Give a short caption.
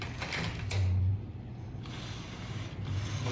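LEGO SPIKE Prime robot's small electric motors whirring steadily as it drives slowly and raises its arm.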